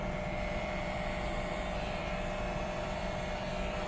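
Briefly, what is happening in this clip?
Electric hair clipper running with a steady hum as it is worked over a comb, cutting hair.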